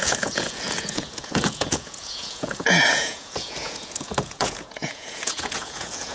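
Scattered clicks and scrapes of a screwdriver prying small plastic clips out of a car's roof grab-handle mounting, with one louder, longer noise about two and a half seconds in.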